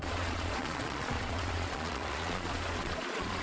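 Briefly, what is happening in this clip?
Small mountain creek cascading down a rocky, mossy bed: a steady rush of water.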